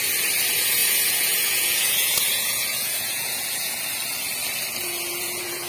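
A steady hiss, with a faint steady hum-like tone joining about five seconds in.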